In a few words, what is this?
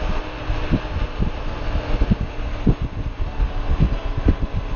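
motorcycle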